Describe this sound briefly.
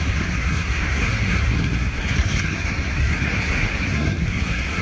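Freefall wind rushing over a helmet-mounted camera's microphone.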